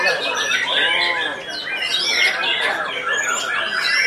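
White-rumped shamas (murai batu) singing in competition: a dense, unbroken run of rapid whistles and chirps from several birds overlapping.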